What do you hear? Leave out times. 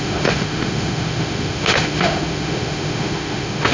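Spotted doves fighting on the ground, their wings striking in sharp slaps. The slaps come irregularly, about a dozen of them, some in quick clusters.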